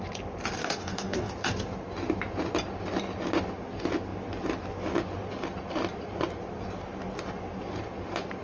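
Crunching of a crisp kerupuk cracker being bitten and chewed: a run of sharp crunches, a couple a second, for several seconds, then two more near the end, over a low steady hum.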